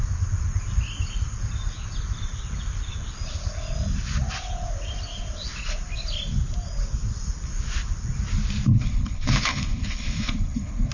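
Riverbank ambience: a steady low rumble and a steady high hum, with birds calling faintly. Two sharp knocks about eight and a half and nine and a half seconds in stand out above the rest.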